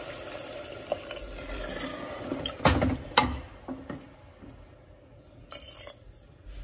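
Water poured from a bowl into a pressure cooker of potato curry, splashing into the liquid for about three seconds. Two sharp knocks follow, and a second, shorter pour comes about five and a half seconds in.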